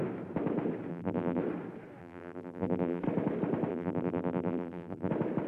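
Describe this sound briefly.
Automatic weapons fire in long rapid bursts.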